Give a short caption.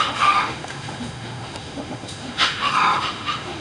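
Chickens clucking in short repeated calls.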